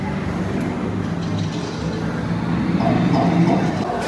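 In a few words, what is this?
tone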